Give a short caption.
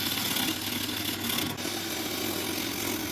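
A few metal knocks as the lathe chuck is handled.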